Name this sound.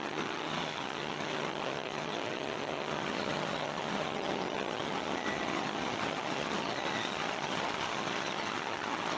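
ambient noise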